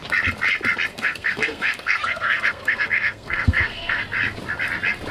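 A flock of domestic ducks quacking nonstop, the quacks coming fast and overlapping at about five a second.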